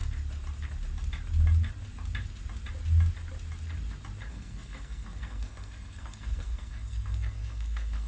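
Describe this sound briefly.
Wooden treadle spinning wheel turning, its wheel and treadle making light ticking and clicking.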